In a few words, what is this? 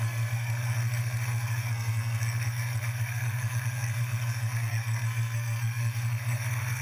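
drone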